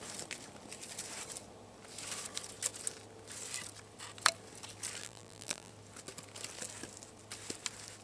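Rustling and crinkling in scattered bursts from hands handling gear and sticks while kneeling in snow, with one sharp click about four seconds in.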